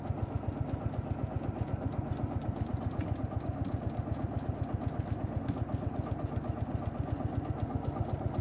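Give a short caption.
Lanz Bulldog D 3606 single-cylinder two-stroke hot-bulb tractor engine running steadily with a fast, even beat while it drives a cable winch hauling a log.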